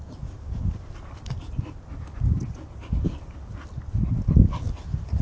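Dog panting in uneven bursts while it rolls on its back in loose dirt.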